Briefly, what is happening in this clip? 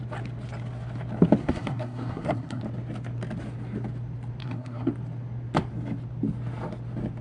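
Padded paper mailer crinkling and rustling as it is handled and emptied, with scattered sharp clicks and knocks of plastic-sleeved trading cards being set down on a table. A steady low hum runs underneath.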